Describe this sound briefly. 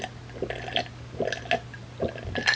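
A person drinking from a glass, with a series of soft swallowing gulps.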